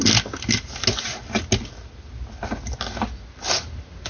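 Plastic LEGO pieces clicking and rattling faintly as a built LEGO vehicle is handled and set in place: a scatter of short, light knocks, the loudest about a third of a second in.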